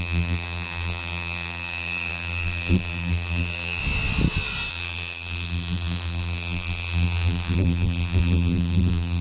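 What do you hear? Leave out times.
Radio-controlled model airplane's motor and propeller with a steady high whine.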